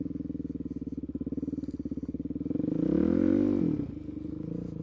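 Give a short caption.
Suzuki DR-Z400SM's single-cylinder four-stroke engine running at low revs with a fast, even pulse.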